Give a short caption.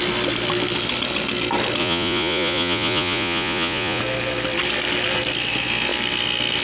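A fog machine's small electric pump running with a steady low buzz and a fine rapid rattle, with a few short puffs as the machine pushes out a little fog. The pump is running but moving only a little fluid.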